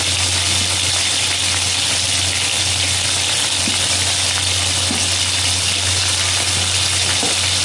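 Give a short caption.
Flour-coated chicken pieces deep-frying in oil in an aluminium wok, giving a steady sizzle.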